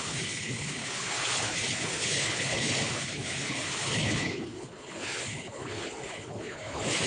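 Cyclone wind and heavy rain rushing through trees, surging in gusts: strong in the first half, easing, then rising again near the end, with a low wind buffet on the microphone about three and a half seconds in.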